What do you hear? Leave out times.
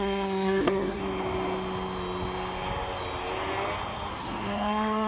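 Electric motor and propeller of a 40-inch 3DHS Edge 540 RC aerobatic plane whining as it flies, the pitch sliding up and down with throttle changes and holding steady through a nose-up hover.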